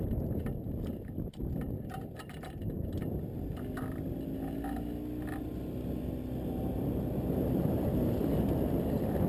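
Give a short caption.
Wind buffeting the microphone on a small open boat at sea, a rough, uneven rumble with water slapping against the hull.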